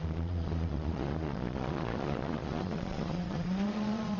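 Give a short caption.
Drone's electric motors and propellers humming steadily right at the camera.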